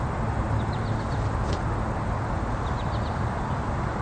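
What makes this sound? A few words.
outdoor ambience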